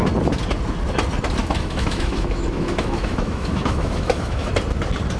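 Narrow-gauge railroad cars rolling along the track, heard from an open car: a steady rumble of wheels on rail with irregular clacks over the rail joints.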